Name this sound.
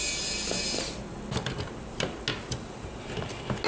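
electric screwdriver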